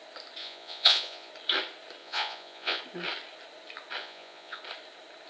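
Doritos tortilla chips crunching as they are bitten and chewed, in a string of irregular crisp crunches, the loudest about a second in.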